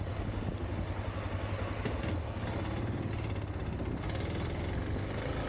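Suzuki DR650's single-cylinder engine running steadily, warmed up to operating temperature, heard from the bike itself.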